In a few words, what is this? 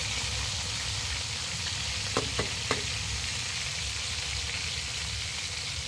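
frying fish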